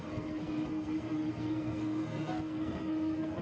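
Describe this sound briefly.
A bus's engine drones steadily at cruising speed, with road and tyre noise heard from inside the moving bus.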